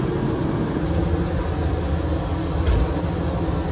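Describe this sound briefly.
Steady rumble and hiss of a Joetsu Shinkansen Toki bullet train running, heard from inside the train.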